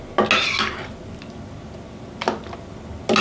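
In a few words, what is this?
ladle and pot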